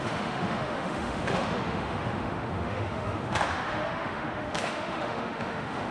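Ice hockey game in a rink: a steady murmur of crowd voices and rink noise, with three sharp knocks from puck and stick play, the loudest about three and a half seconds in.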